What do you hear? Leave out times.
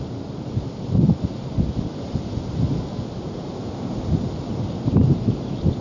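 Wind blowing across an outdoor camera microphone, a steady rumbling hiss with several short, stronger gusts.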